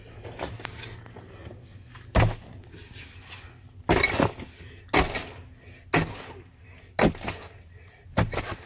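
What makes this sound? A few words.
impacts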